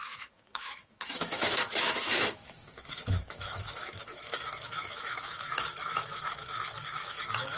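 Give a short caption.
A metal spoon scraping and clinking against small ceramic bowls as a thick paste is spooned and stirred into them: many short, quick clicks and scrapes.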